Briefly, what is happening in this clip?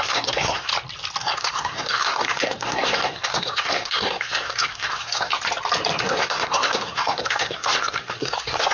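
A pig eating wet slop of vegetable scraps from a trough: continuous wet slurping, smacking and chomping.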